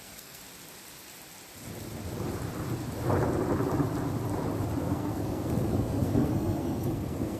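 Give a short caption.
Steady rain falling.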